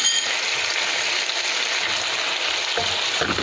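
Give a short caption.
Chicken pieces and chopped tomato frying in a pan with a steady sizzle, stirred with a wooden spatula that knocks and scrapes against the pan now and then.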